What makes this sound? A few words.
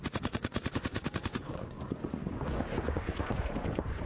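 paintball marker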